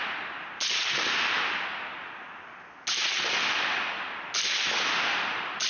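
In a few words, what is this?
rifle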